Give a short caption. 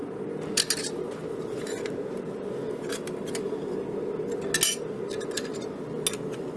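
Pieces of thin copper sheet clinking and scraping against a steel blade and each other as they are handled, with a few sharp clinks scattered over a steady low hum.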